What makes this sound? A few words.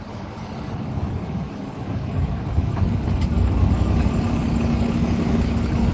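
locomotive engine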